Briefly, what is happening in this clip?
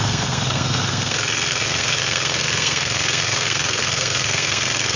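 Engine-driven rice thresher running steadily as rice bundles are fed in, a loud mechanical hum with the threshing drum rattling.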